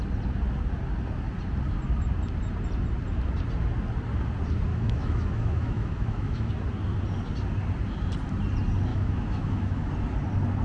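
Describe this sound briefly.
Street ambience: a steady low rumble of road traffic.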